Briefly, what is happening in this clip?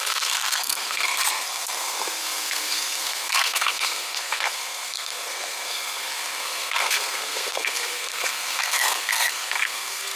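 Hands working with dry glaze powder in a stainless steel bowl: paper bag rustling, a wire whisk scraping and ticking against the metal bowl as the powder is stirred, and scattered clicks of things being handled.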